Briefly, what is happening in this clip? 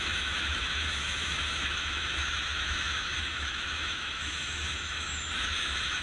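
Motorcycle riding at speed: steady engine and road noise mixed with wind buffeting on a bike-mounted camera.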